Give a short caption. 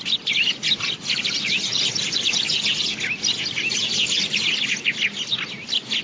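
Birds chirping in quick runs of short high notes that come and go in bouts.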